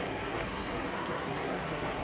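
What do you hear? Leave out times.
A large vehicle's engine idling steadily.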